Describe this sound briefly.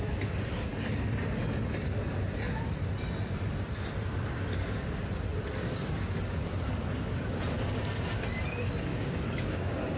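Double-stack container train's railcars rolling past: a steady low rumble with scattered clicks of wheels over the rail joints and a few brief, faint high squeals.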